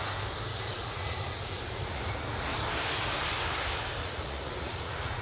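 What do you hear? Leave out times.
Gulfstream IV business jet's twin turbofan engines running at taxi power: a steady roar with a high-pitched whine.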